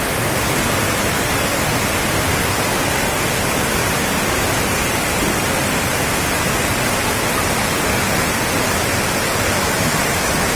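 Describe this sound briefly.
Waterfall cascading over rock ledges.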